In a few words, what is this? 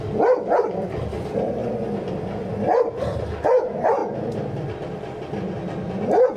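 dog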